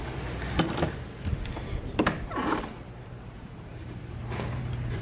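A metal lever-handled door is unlatched and pushed open, with sharp latch clicks about one second and two seconds in and a brief swish as the door moves. A low steady hum runs underneath.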